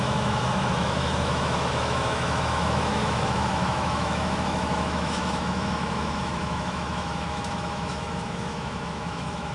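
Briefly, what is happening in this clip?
Fendt 942 Vario tractor's 9.0-litre diesel engine running hard under load while the tracked tractor pulls a cultivator through hard soil. The engine note wavers as it works.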